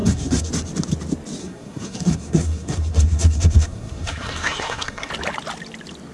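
Knife blade scraping scales off a trout, a quick run of short rasping strokes that turns fainter after about four seconds.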